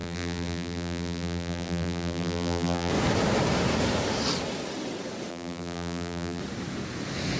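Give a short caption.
Ocean surf breaking on the shore.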